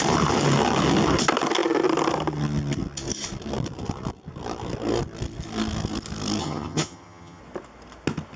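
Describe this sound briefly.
Two plastic Beyblade spinning tops, Dragoon G and Apollon, one right-spin and one left-spin, clashing and grinding against each other in a plastic stadium.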